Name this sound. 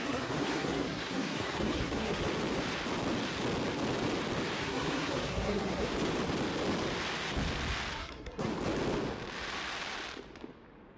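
fireworks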